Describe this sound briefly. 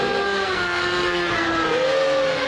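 Several racing motorcycle engines at high revs as the bikes pass on the track, their pitch climbing and dropping again and again as they change gear, with several engines overlapping.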